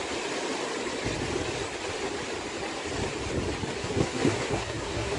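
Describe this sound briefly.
Rough sea surf and strong wind, a steady rushing noise.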